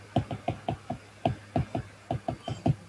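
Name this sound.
stylus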